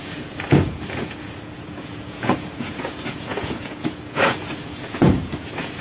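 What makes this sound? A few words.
dough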